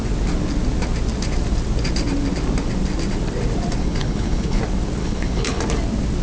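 Felt-tip marker writing on paper: faint scratchy strokes and small ticks as the words are written, then a quick pair of sharp clicks near the end.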